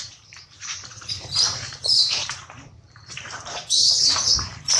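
Newborn macaque crying in repeated shrill, high-pitched squeals, loudest about two seconds in and again near the end.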